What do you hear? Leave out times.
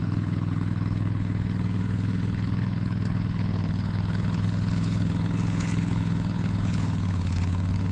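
Diesel engine of an asphalt paver running at a steady speed while laying millings.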